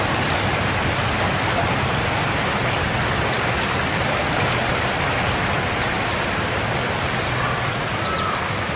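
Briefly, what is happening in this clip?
Shallow creek running over rocks.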